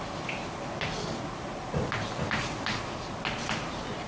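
Chalk tapping and clicking on a blackboard as someone writes: about eight sharp, irregularly spaced taps, faint against the room.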